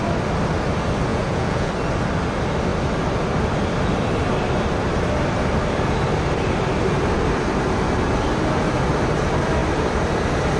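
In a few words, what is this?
bullet train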